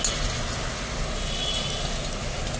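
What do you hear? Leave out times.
Soaked rice and vegetables frying in ghee in an aluminium pressure cooker, sizzling steadily, with scattered light clicks and knocks as the rice goes in.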